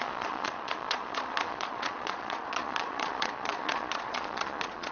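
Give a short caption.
Hooves of two harness racing horses clattering rapidly on tarmac as they pull sulkies at speed, a fast, steady, continuous beat. Steady vehicle and road noise runs underneath.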